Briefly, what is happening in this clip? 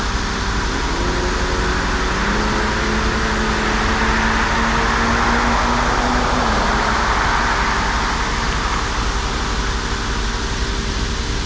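Highway traffic: the steady hiss of tyres on the road, swelling as vehicles pass, over a low engine rumble.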